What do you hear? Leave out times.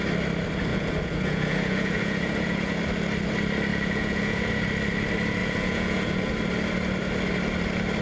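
Quarter midget race car's single-cylinder engine running steadily on track, heard close from on board the car, its pitch holding nearly even throughout.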